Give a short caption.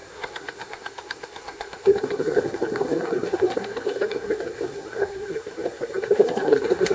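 Underwater sound on a reef: a steady crackle of many fine clicks.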